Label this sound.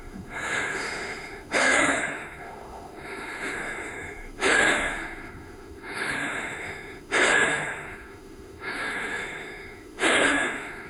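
breathing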